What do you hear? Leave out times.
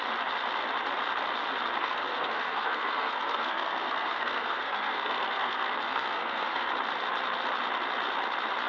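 Steady hiss of static from a portable Eton radio's speaker, with no programme audio on the channel.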